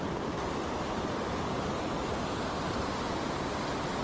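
Steady rush of whitewater rapids pouring over rocks close by, an even roar with no breaks.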